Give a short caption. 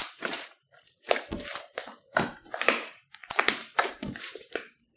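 Hands squishing and poking a large pink slime, giving irregular clusters of wet crackles and pops as air pockets burst.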